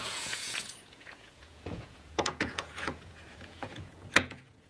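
A locking face clamp being handled and snapped shut on a pocket-hole jig: a short rustling scrape, then several small metal clicks and one sharp click about four and a half seconds in as the clamp locks down.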